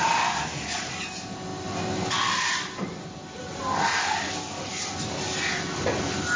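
Machine noise from a robot-loaded metal-spinning cell, with several short hissing bursts of air as the suction gripper picks up and moves a sheet-metal blank.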